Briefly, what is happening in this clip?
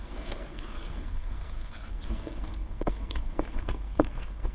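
Close-miked chewing and wet mouth sounds of someone eating soft chiffon cake with whipped cream and sipping a blended iced drink, full of small irregular clicks, over a low steady hum.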